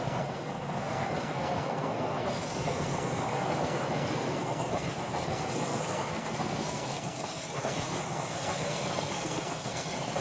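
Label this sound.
passenger train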